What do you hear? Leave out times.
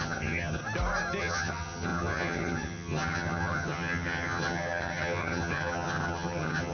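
A big flock of geese honking in flight, many calls overlapping. The flock is coming in low to land in the field.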